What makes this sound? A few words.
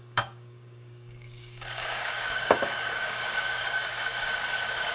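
coffee grinder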